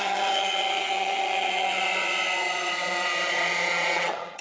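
Portable electro-hydraulic rebar bender's 1500 W single-phase electric motor running as the ram bends a steel reinforcing bar: a steady, loud whine whose pitch sinks slowly under the load. It cuts off about four seconds in with a brief falling wind-down.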